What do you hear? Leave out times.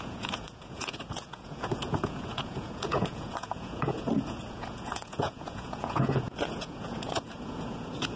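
Clear plastic packing tape being laid over a paper pattern and smoothed down by fingers: faint, irregular crinkling and soft ticks.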